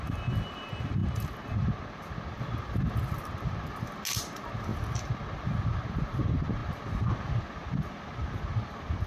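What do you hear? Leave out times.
Irregular low rumble of air buffeting the microphone over a faint steady hum.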